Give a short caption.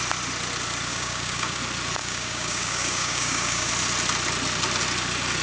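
Land Rover Discovery engine running under load as it pulls out of a mud hole on its winch, its rear wheels spinning in the mud, and gradually getting louder. A faint thin whine sits above the engine.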